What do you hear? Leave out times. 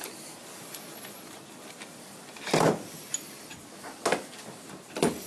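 Small steel parts clicking and clinking against a steel bearing housing as a hub and its bearing stack are taken apart by hand with a socket.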